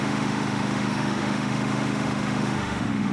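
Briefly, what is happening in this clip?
Cub Cadet GT2544 garden tractor engine running at a steady speed.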